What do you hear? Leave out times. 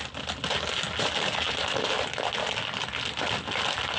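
Clear plastic wrapping crinkling and rustling as it is handled and pulled off a children's book.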